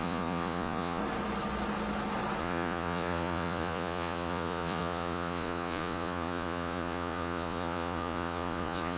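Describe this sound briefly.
A vehicle engine idling steadily, a low, even hum with outdoor street noise, broken only by a few faint clicks.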